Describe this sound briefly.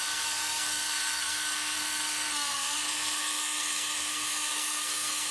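A DeWalt cordless drill, set to its slowest speed, runs steadily as its 500-grit sanding disc is pressed against a plastic headlight lens, sanding off the cloudy clear coat.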